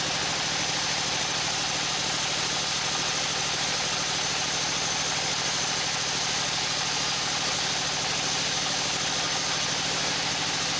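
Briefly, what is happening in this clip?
Bandsaw mill running steadily, its blade sawing through a teak log, with a constant hum and a high whine.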